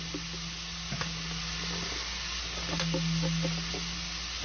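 Shredded beetroot sizzling steadily in olive oil in a frying pan, with a few light taps and one sharp click about three seconds in.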